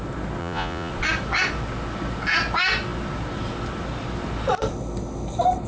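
A voice imitating a duck, "quack quack", said twice in quick pairs after one faint first call.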